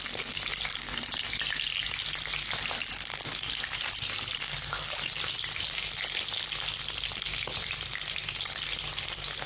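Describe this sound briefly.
Whole peeled boiled eggs frying in hot oil in a wok: a steady sizzle, dotted with many small crackling pops of spattering oil.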